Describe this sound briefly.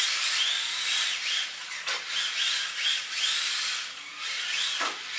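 Two Tamiya TT-01E radio-controlled cars with 20-turn brushed electric motors drifting on a concrete floor. Their motors and gears whine, rising and falling in pitch as the throttle is worked, over the hiss of tyres sliding, with occasional short knocks.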